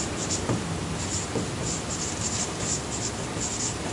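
Marker writing on a whiteboard: a faint run of short, quick pen strokes.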